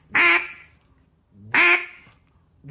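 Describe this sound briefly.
Duck call blown in a competition-style calling routine.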